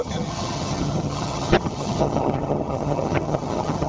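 Strong storm wind buffeting the microphone in a steady rush, with two sharp clicks, under two seconds in and again about three and a half seconds in.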